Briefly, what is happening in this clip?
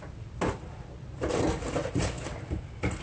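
Parts and tools being shifted and handled while searching a workshop shelf: scattered clinks and knocks.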